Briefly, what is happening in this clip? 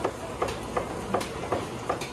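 Electric meat grinder running while pork is fed in.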